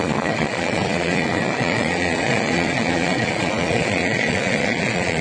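Passenger coaches of a diesel-hauled intercity express train rolling past at speed: a steady loud rumble and rattle of wheels on the rails, with a steady high whine above it.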